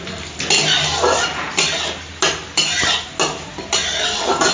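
Metal spatula scraping and clinking against a steel kadai in irregular strokes while whole spices are stirred in hot oil, with faint sizzling underneath.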